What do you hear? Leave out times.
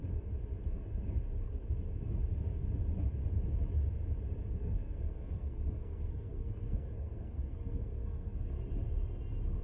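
Moving passenger train heard from inside the carriage: a steady low rumble of the wheels running on the rails.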